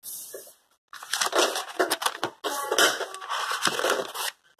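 Sheets of paper in a ring binder being handled and turned over, crackling and rustling, starting about a second in.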